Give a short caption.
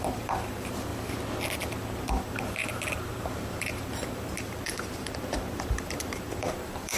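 Spiral lock clip being worked around into the wrist-pin bore groove of a piston with a small pick: irregular small metallic clicks and scratches.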